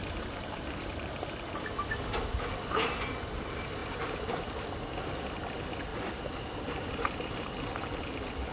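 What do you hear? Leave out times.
Crickets chirring steadily in a constant high-pitched drone, with a few faint wet clicks and smacks of someone chewing food eaten by hand.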